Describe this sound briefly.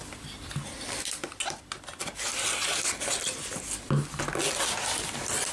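Cardboard box being handled and its tape slit with a snap-off utility knife: scraping, rustling and light clicks.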